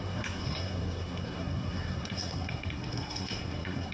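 Small clicks and scrapes of a metal measuring spoon against a spice jar as dried basil is scooped out, a scattering of light taps that bunch up past the middle, over a steady low hum.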